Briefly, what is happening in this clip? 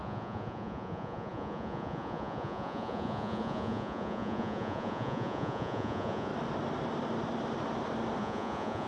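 Continuous road traffic noise from a busy multi-lane highway, cars and trucks passing steadily.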